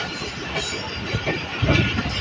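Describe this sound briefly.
Pakistan Railways passenger train running at speed, heard from beside the coach.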